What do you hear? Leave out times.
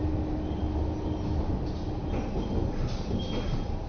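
Interior of a Metro Cammell (MLR) electric multiple unit running at speed: a deep, bass-heavy rumble from the old DC traction motors and wheels, with a steady hum that fades out and returns, and scattered clicks and faint brief squeals.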